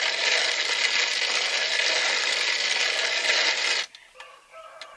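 Hand-cranked grain mill grinding raw rice: a steady, dense grinding rattle of grain being crushed between the burrs. It stops abruptly about four seconds in.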